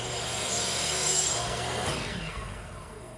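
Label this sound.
rope friction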